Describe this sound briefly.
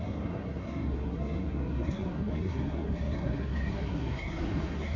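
BNSF grain train of covered hopper cars rolling past: a steady, loud rumble and clatter of steel wheels on rail.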